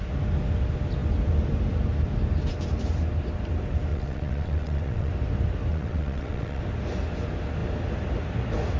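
Steady low rumbling outdoor noise with a few faint high clicks.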